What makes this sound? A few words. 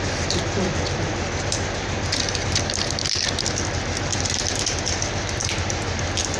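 clicks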